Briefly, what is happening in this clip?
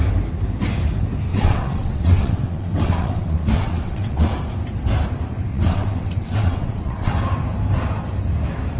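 Double-stack intermodal freight train rolling past close by: a steady low rumble of steel wheels on rail.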